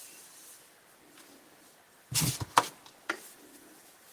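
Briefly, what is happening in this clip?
Close-range handling of a wool rib-knit fabric as a yarn end is drawn through it with a darning needle.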